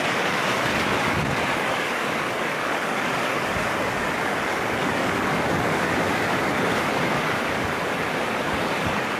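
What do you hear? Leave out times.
Rough monsoon surf breaking and churning against a rocky shore, with wind buffeting the microphone.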